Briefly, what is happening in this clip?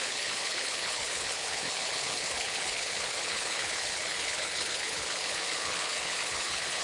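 Freshly rebuilt 383 Mopar big-block V8 on an engine run stand, running at a steady idle through 40 series Flowmaster mufflers.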